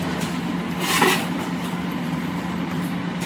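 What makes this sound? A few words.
handling noise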